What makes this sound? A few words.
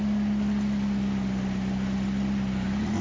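sports car engine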